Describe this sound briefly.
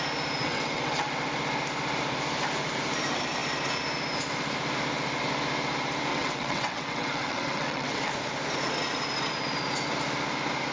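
Automatic vertical form-fill-seal coffee powder packaging machine running.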